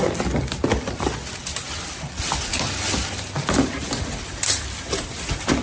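Cardboard box and its packing being handled and opened: irregular rustling, taps and scrapes, with a sharp one about every second and the loudest about three-quarters through.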